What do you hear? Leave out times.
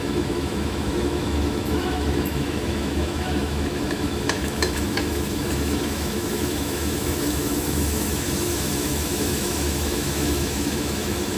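Poori deep-frying in hot oil in a small pan: steady sizzling and bubbling over a low rumble.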